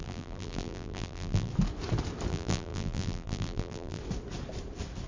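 Fingertips brushing and scratching across the reversible sequins of a sequined pouch, a dense run of fast, crisp little clicks and rustles.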